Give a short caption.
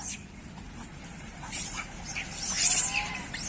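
Rhesus macaques squealing and chirping while crowding around for food.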